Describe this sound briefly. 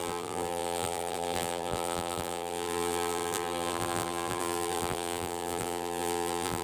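Backpack brush cutter's small engine running at working speed while its metal blade cuts long grass.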